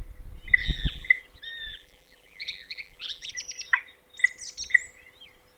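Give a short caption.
Peregrine falcon calling at the nest.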